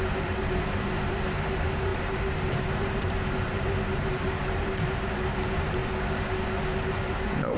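Scattered computer keyboard keystrokes and mouse clicks, about half a dozen short sharp clicks spread through, over a steady background hum.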